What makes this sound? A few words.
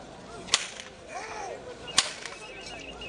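whip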